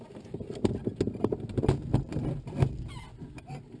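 Glider canopy being pulled down and latched: a quick, irregular run of knocks, clunks and clicks from the canopy frame and its locks.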